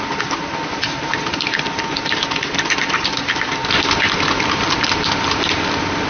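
Whisk beating egg yolks in a glass bowl: faint, quick, irregular clicks and taps of the wires against the glass, stopping near the end.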